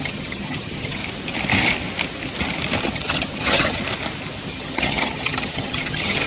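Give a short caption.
Plastic tarp sheeting crinkling and rustling in irregular crackly bursts as it is pulled and tied down at a gazebo's top corner.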